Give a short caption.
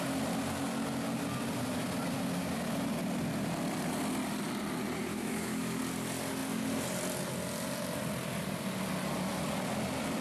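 A pack of quarter midget race cars with single-cylinder Briggs & Stratton Animal engines racing around a dirt oval. Several engines run at once, giving a steady, loud drone whose pitch wavers up and down as the cars lap.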